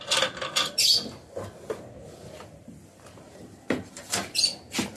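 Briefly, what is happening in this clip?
A folding manual treadmill's metal frame being handled and set up: scattered knocks and clanks, with short high squeaks now and then.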